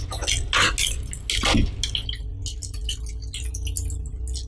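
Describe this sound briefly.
Hands handling thin plastic wrap and a small plastic bag of screws: irregular crinkling and sharp clicks, a few louder snaps, over a steady low hum.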